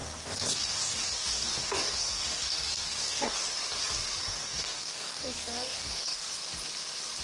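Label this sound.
tap water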